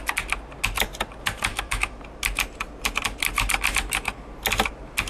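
Typing on a computer keyboard: quick, irregular runs of key clicks with short pauses between them.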